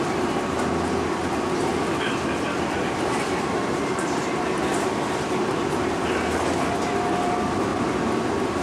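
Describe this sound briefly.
Steady running noise heard inside a moving TTC transit vehicle.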